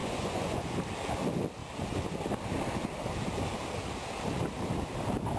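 Strong wind buffeting the microphone in gusts, over choppy river water lapping and splashing at the shore.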